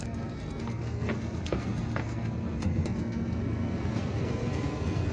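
Interior running noise of a CrossCountry Voyager diesel multiple unit on the move: a steady drone with a low hum from the train, and scattered light clicks and knocks.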